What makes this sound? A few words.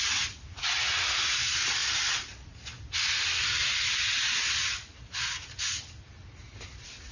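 rag rubbing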